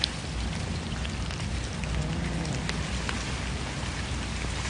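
Cats eating raw fish close to the microphone: wet chewing and smacking with many small sharp clicks over a steady low rumble.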